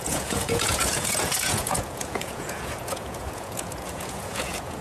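Light knocks and scrapes of split firewood pieces being set against a log on a wooden chopping block, a handful in the first two seconds, then only faint ticks.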